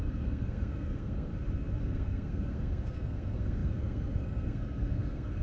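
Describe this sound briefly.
Jet airliner cabin noise during the climb after takeoff: a steady low rumble of engines and airflow, with faint steady high tones above it.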